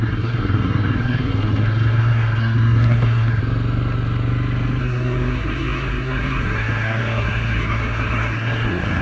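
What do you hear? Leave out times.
ATV engine running as the quad is ridden along a dirt trail, its note rising and falling with the throttle, with a few sharp knocks from the machine going over bumps.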